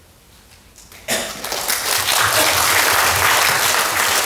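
Audience applauding, starting abruptly just over a second in and swelling to a full, steady clapping.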